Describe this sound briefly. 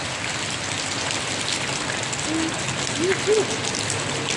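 Light rain falling: a steady hiss with many small drop clicks hitting the wet ground and surfaces.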